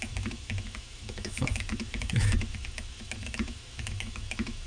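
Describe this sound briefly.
Continuous fast typing, at about 79 words a minute, on a mechanical keyboard with lubed and filmed Holy Panda tactile switches, Durock V2 stabilised spacebar and a foam-modded case.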